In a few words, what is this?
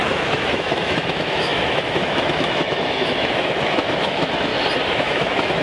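steam train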